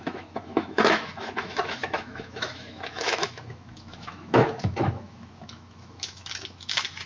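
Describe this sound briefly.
A sealed box of trading cards being opened and handled.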